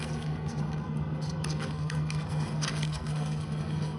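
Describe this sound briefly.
Light scattered taps and clicks of cardboard flash cards being handled and put together, over a steady low hum.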